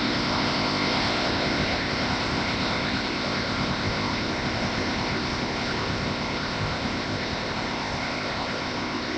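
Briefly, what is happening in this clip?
Seydelmann K120 AC8 bowl cutter running empty, its bowl turning and knife shaft spinning: a steady mechanical whirr with a hum.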